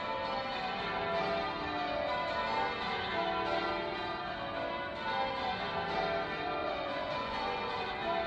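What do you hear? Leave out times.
Manchester Cathedral's tower bells ringing, struck one after another in repeating descending rows, a continuous run of overlapping strikes.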